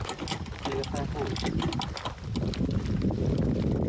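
Light clicks and crunches of loose gravel and stones, stepped on and picked up along a stony shore. A low wind rumble on the microphone grows louder toward the end.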